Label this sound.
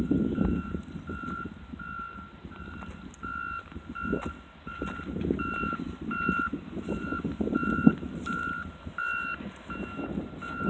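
backup alarm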